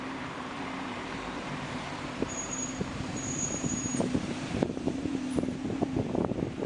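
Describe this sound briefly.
A large diesel vehicle's engine running close by with a steady drone, slowly getting louder.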